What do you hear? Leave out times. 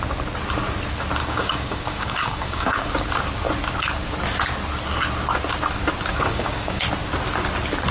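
Close-up eating sounds of a person chewing steamed fish: irregular wet mouth clicks and smacks.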